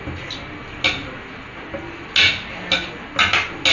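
Irregular light clicks and taps of hands working against a plate while rolling potato-mixture balls, about six in all, the loudest a little past halfway.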